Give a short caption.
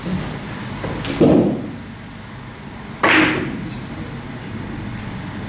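Three-cushion carom billiard shot.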